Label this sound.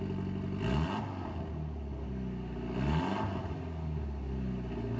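car exhaust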